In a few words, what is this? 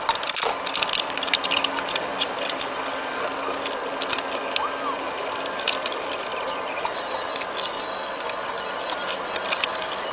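clicks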